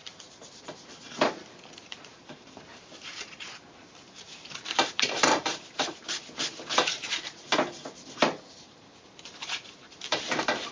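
Fine sandpaper rubbed by hand over a thin built-up layer of glue on a composite pole section, sanding off the high spots. Short strokes come in bursts with pauses between, busiest in the middle.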